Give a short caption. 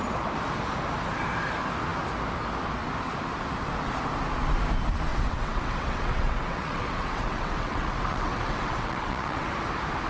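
A tram pulling away from the stop.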